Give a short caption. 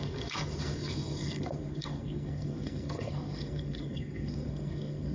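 A cast with a baitcasting rod and reel.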